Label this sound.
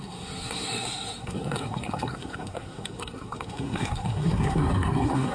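scuba bubbles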